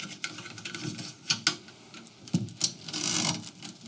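Handling noise of a braided-sleeve cable being pulled out of the channel in an aluminium extrusion rail: scattered small clicks and scrapes, with a longer rustle about three seconds in.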